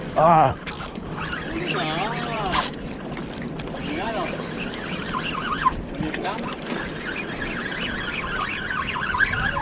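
Wind buffeting the microphone over the wash of sea water against a rocky shore, a steady noisy rush. About half a second in there is a brief loud warbling sound, and a few fainter rising-and-falling calls follow later.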